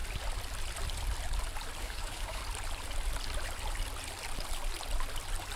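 Running water, like a stream trickling, with a strong low rumble underneath that comes and goes.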